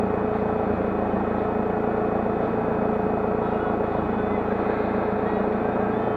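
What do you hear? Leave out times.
Motorhome engine idling while stationary, heard faintly from inside the cab: a steady low hum with a constant mid-pitched tone above it.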